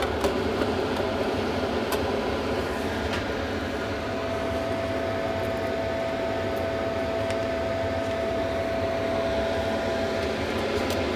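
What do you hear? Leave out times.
Small cooling fan running steadily.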